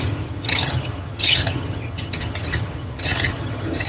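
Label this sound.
watch bezel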